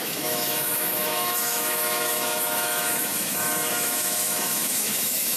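Locomotive air horn sounding twice, a long blast starting about half a second in and a shorter one after a brief break, over the steady noise of a passing train's wheels on the rails.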